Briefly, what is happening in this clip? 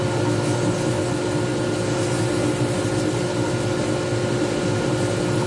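Lathe motor running steadily with a steady whine while sandpaper is held against a spinning resin pen blank, sanding it smooth.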